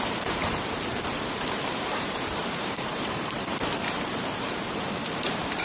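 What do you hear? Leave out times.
Burning logs of a two-log nodya campfire crackling, with scattered sharp pops and ticks over a soft hiss.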